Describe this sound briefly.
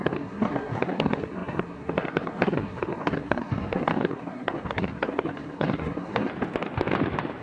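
Fireworks display: many shells bursting in quick succession, with overlapping bangs following one another without a break.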